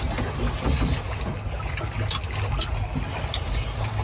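Steady low rumble aboard a fishing boat at sea, with a few light clicks of chopsticks against rice bowls during a meal.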